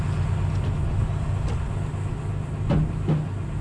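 An engine running steadily, a low even drone. About three seconds in come two short knocks as the new injection pump is handled and lifted out of its cardboard box.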